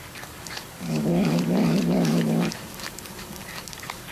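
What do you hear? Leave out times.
Savannah cat eating whole prey.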